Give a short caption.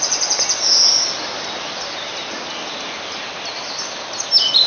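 A songbird singing.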